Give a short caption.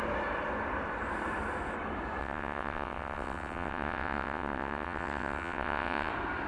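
Jet airliner's engines running as it passes, a steady rushing noise that slowly fades.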